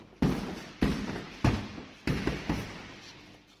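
Boxing gloves smacking into leather focus mitts in a quick run of sharp punches, about one every half second, each hit leaving a short echo. The hits thin out and stop shortly before the end.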